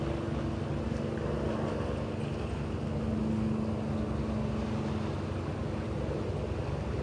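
Steady low mechanical hum, like an engine running, over a constant rushing background; the hum swells slightly about halfway through.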